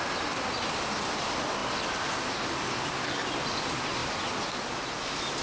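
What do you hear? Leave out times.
Steady outdoor background noise heard from a balcony.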